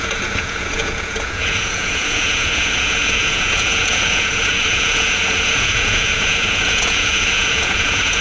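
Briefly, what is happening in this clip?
Iceboard gliding fast over clear lake ice.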